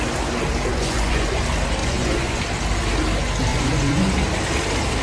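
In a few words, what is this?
pool water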